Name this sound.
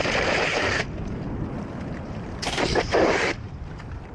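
water spray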